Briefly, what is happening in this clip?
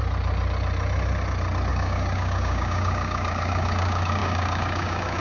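JCB 3DX backhoe loader's diesel engine running, a steady low engine note whose pitch and loudness change abruptly several times.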